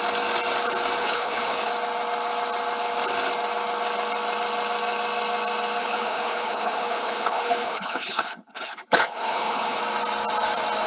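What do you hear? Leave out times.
Combination belt-and-disc sander running with a steady hum.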